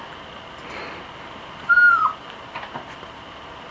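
A Yorkshire terrier gives one short, high whine about halfway through that holds its pitch and then drops away. It is a frustrated whine at a butterfly it cannot reach. A few faint clicks follow.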